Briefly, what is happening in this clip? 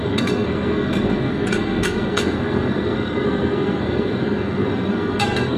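Slotted metal spatula clinking against a ceramic plate and a steel wok as stir-fried food is scraped onto the plate.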